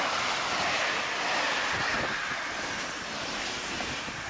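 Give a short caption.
An SNCF BB 22300-series electric locomotive passes with a whine that drops in pitch.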